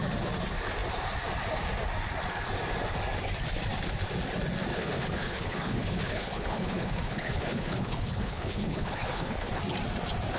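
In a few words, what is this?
jet engine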